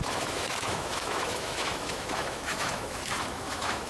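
Footsteps of one person walking on a snow-dusted forest path at a steady pace, about two to three steps a second, growing fainter as the walker moves away.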